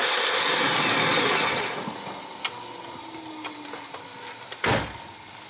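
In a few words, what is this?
compression tester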